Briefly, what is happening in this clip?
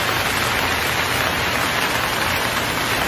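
Steady rain falling.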